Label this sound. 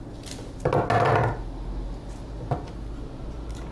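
flower arranging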